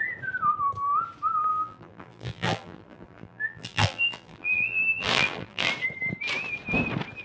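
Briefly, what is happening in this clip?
A person whistling a tune in short, wavering phrases, broken up by several short, loud rasping noises and knocks from the work.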